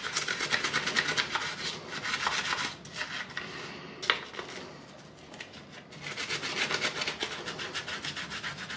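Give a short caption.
Toothbrush bristles scrubbing plastic cordless-drill housing parts with soapy water in a sink.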